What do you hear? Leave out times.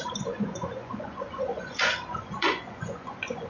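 A stainless-steel grater-slicer knocking and scraping against a steel plate as it is handled and turned over.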